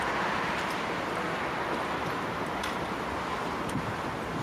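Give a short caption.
Steady city background noise of traffic, with a few faint clicks.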